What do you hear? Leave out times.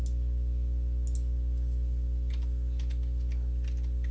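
Scattered soft computer mouse clicks and a few keyboard key presses as a dimension value is entered, over a steady low hum.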